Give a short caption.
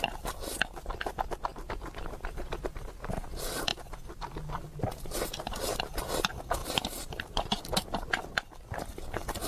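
Close-miked eating of fried rice: wet mouth smacking and chewing with many quick irregular clicks, with chopsticks scraping and tapping against the bowl as rice is shovelled in.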